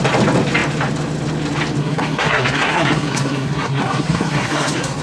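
Ore and rocks tipped from an excavator bucket into a steel hopper, a dense run of irregular rattling impacts, over the steady hum of the excavator's engine heard from inside the cab.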